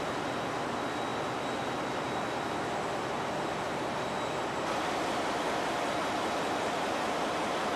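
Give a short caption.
Steady, loud machinery noise of a fishing vessel's engine room, where the 2000 hp Deutz diesel main engine runs along with cooling fans and pumps.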